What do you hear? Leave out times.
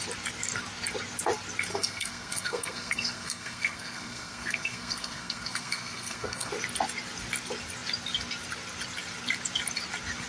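Cat eating wet chicken pâté: faint, irregular wet smacking and clicking of its mouth and tongue.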